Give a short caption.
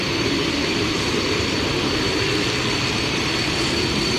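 Jet aircraft engines rumbling steadily in the air, with a thin high whine held throughout.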